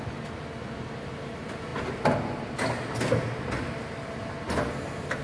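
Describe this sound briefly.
Okuma MC-5VA vertical machining centre running on a test run.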